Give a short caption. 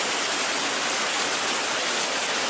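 A waterfall about 20 m high pouring over limestone and rock: a loud, steady rush of falling water that does not change.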